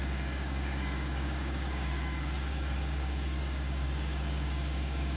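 Tractor engine running steadily as the tractor drives along, a deep even drone that holds the same pitch and loudness throughout.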